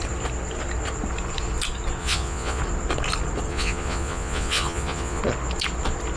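Close-miked eating sounds: irregular wet clicks, smacks and crackles of a person chewing and handling food with bare hands, over a steady high tone.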